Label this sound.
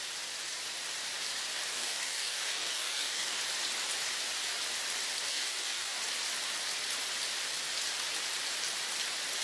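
rain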